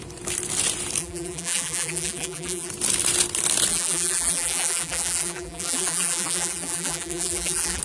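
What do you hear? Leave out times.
Thin clear plastic bags crinkling in irregular stop-start bursts as food items are packed into them by hand.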